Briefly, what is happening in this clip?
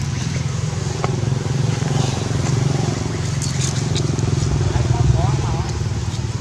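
Steady low drone of a motorbike engine running nearby.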